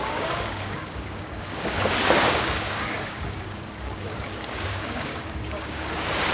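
Small waves washing up on a sandy shore of a calm sea, the wash swelling and fading twice, then cutting off abruptly near the end.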